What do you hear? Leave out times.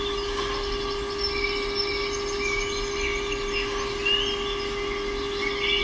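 Birds chirping in short bursts, over a steady electrical-sounding hum.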